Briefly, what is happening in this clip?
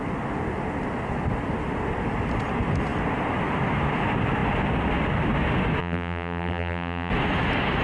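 Jet engines of a Tu-22M3 swing-wing bomber at takeoff power on its takeoff roll.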